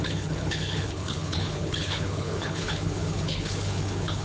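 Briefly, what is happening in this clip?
Rice being stir-fried in a wok: a metal wok spatula scrapes and clatters against the pan over sizzling, with many quick clicks from the tool on the steel. A steady low hum runs underneath.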